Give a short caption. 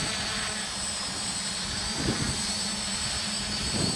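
Quadcopter motors and propellers whining in flight.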